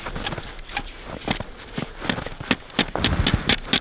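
A metal snow probe being jabbed down through deep snow, giving a run of sharp clicks that come about four a second in the second half as its tip strikes the hard surface beneath. The clear ring tells the prober he has reached the asphalt of the buried road.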